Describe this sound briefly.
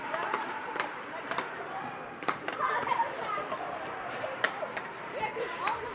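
Ice hockey in play: sharp, scattered clacks of sticks and puck on the ice and boards, over the echoing voices of players and spectators in the rink.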